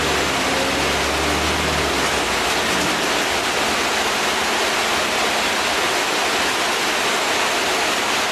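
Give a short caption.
Steady, loud air-conditioning hiss in the lower deck of an Alexander Dennis Enviro 400 double-decker bus on the move, with the diesel engine's low hum underneath, rising and falling in pitch.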